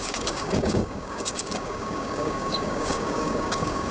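Hands rummaging through cables and odds and ends in a plastic crate: a short clatter about a second in, then a few light clicks. A thin steady high tone runs underneath.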